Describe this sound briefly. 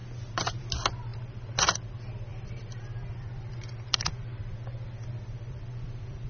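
Webcam handling noise.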